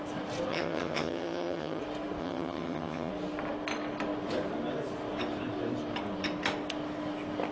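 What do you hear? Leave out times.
Metal clanks and knocks from a metal lathe's quick-change tool post and toolholders being handled and clamped, in scattered clusters, over a steady hum.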